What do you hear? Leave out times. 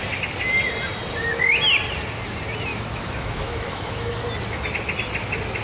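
Evening garden ambience: birds, blackbirds among them, calling and chirping on and off over a steady low rumble of distant traffic.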